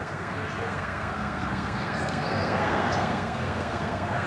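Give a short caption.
A passing road vehicle.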